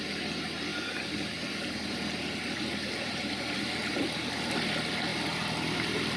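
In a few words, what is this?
boat engine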